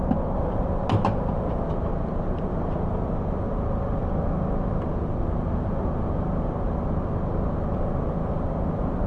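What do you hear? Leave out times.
Scattered sharp plastic clicks of wiring-harness connectors and clips being unclipped from a car door's regulator panel.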